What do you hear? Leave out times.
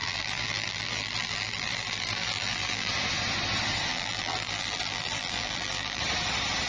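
Band sawmill running steadily, its blade ripping lengthwise through a teak log: a continuous, unchanging machine noise with a high whine over a low hum.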